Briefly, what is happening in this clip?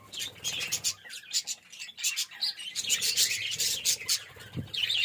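A large flock of budgerigars chattering.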